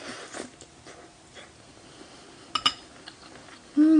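Broth sipped from a ceramic spoon with a soft slurp, then two quick clinks of the spoon against the bowl about three seconds in. Near the end a short hummed "mm" of enjoyment, rising and falling in pitch.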